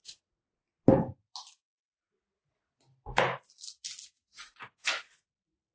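Short crackles and rustles of hair being handled by fingers close to the microphone, with two louder knocks, about one second and three and a half seconds in.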